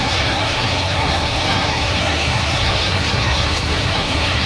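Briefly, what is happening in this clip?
Diesel-driven band sawmill running steadily: engine hum under the whir of the spinning band saw blade.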